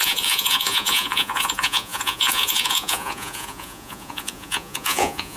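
Rapid clicking and rattling of a round multi-pin cable plug with a knurled metal screw collar being fitted and twisted onto its socket on a plastic control unit. The clicks are dense for about three seconds, then thin out to a few, with a couple more near the end.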